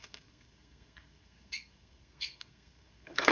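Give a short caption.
Packaging being handled and opened: paper and plastic wrapping crinkling and tearing, with a few light clicks of small plastic parts.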